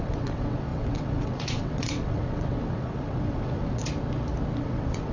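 Small sharp clicks and snaps of a small MP3 player's parts being prised apart and handled by hand, a handful of them spread out, the loudest two close together about one and a half seconds in, over a steady low hum.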